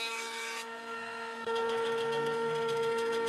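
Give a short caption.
Combination jointer-planer running with a steady motor hum, its cutter head rasping as a square timber is fed across it; the cutting hiss grows and fades in stretches.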